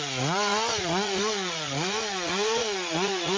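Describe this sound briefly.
Husqvarna 560 XP two-stroke chainsaw cutting through a spruce log under load.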